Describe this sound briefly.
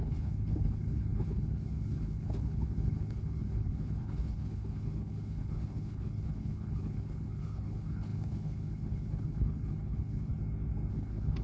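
A large engine running steadily beside a moored ship, a low rumble with a steady hum.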